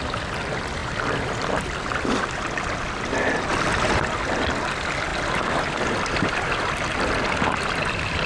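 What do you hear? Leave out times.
Mountain stream water running and trickling in a steady wash, with a few sharp clicks scattered through it.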